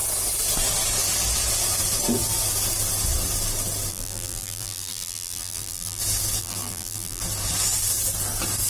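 Water poured into a hot kadhai of frying masala and crushed potatoes, sizzling and hissing while a steel spoon stirs. The hiss is strongest at first and swells again about four and a half and seven and a half seconds in.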